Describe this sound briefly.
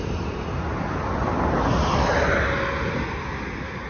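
Road traffic passing close by, one vehicle after another.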